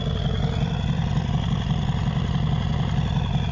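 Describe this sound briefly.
A motorcycle engine running steadily at idle, loud and close, with a thin steady high whine over it.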